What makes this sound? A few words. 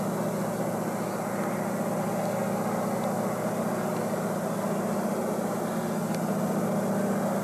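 diesel locomotive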